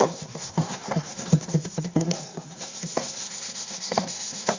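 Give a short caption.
Bristle wheel-cleaning brush scrubbing wet plastic engine-bay trim lathered with all-purpose cleaner.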